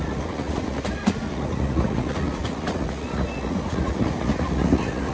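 Heritage railway train on the track: a steady low rumble with sharp clicks now and then, as of wheels running over rail joints.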